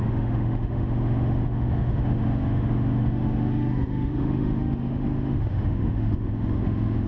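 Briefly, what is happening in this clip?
Harley-Davidson Sportster 1200 Custom's air-cooled V-twin running under way at road speed, mixed with rumbling wind noise on the microphone.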